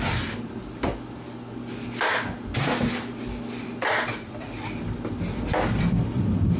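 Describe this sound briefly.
Knife cutting a cantaloupe on a wooden cutting board.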